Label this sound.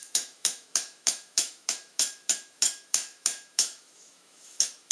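hammer on anvil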